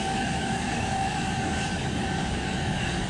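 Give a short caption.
Boeing 787-9's Rolls-Royce Trent 1000 jet engines running at low thrust with a steady whine as the airliner taxis.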